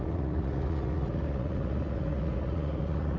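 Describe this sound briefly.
Piston engine and propeller of a two-seat high-wing light aircraft droning steadily in cruise flight, heard from inside the cabin.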